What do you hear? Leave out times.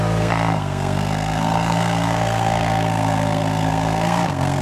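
Side-by-side UTV engines revving hard as the machines churn through a deep mud hole, the pitch rising and falling with the throttle.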